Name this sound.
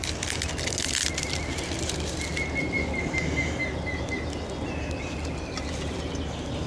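rustling twigs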